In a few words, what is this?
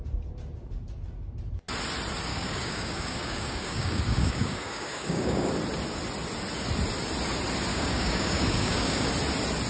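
rainstorm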